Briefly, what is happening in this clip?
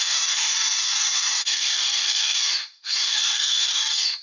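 Electric drill whining steadily as it bores out a rivet in a rusty steel lever part.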